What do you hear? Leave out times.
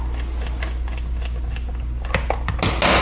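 Plastic camping lamp being reassembled: faint scattered clicks as a small screwdriver drives the screws holding the LED board.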